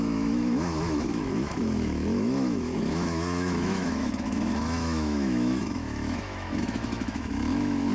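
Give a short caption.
Dirt bike engine running steadily at low revs.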